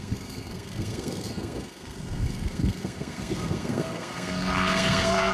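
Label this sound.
model airplane engine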